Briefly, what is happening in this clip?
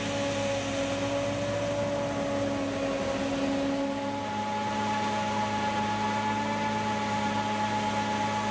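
Claas Jaguar 960 forage harvester running under load, chopping a standing green crop and blowing it into a silage trailer, with the tractor pulling the trailer alongside. A loud, steady machine hum with several held tones over a rushing noise.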